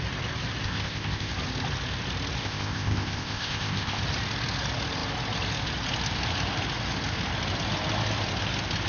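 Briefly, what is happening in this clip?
Wittman Buttercup light airplane's piston engine and propeller running at taxi power, a steady low hum that grows gradually louder.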